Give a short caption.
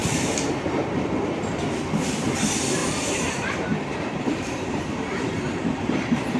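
Passenger train coaches rolling past the platform as the train pulls out of the station: a continuous loud rumble of wheels on rail, with irregular clicks and knocks from the wheels over rail joints.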